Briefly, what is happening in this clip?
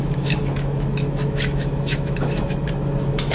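A knife scraping and clicking against a scallop shell as the scallop is pried open and shucked, over the steady hum of a diesel railcar running.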